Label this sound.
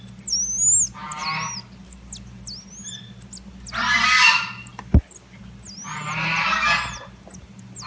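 marmoset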